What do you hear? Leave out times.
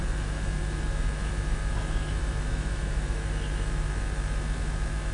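Steady electrical hum with hiss from a recording microphone's noise floor, broken by a few faint clicks.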